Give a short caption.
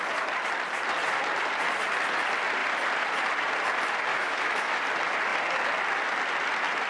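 Applause from a crowd.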